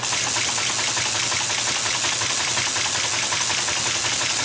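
Teletype ASR 33 printing a fast, even run of the same character, a rapid mechanical clatter over the steady hum of its running motor. It prints @ where A was sent, because the print head's type cylinder is rotated one position off.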